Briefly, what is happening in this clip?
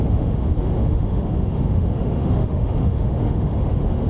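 Steady wind buffeting on a roof-mounted camera's microphone, mixed with the road noise of a Toyota Tundra pickup driving downhill.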